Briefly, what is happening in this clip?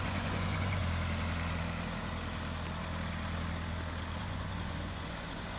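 Cessna 150's four-cylinder piston engine and propeller running steadily at low taxi power as the plane rolls over grass.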